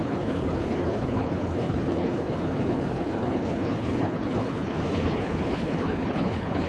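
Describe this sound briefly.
Nankai electric commuter train pulling out of the station and running past close by: a loud, steady motor hum with wheel clatter over the rails.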